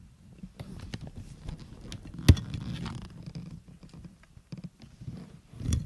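Domestic cat purring close to the microphone, a rough low rumble that fades out about three and a half seconds in and returns briefly near the end, mixed with rustling and light bumps as the cat moves. A single sharp knock about two seconds in is the loudest sound.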